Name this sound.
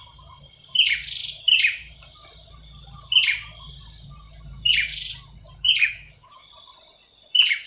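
bird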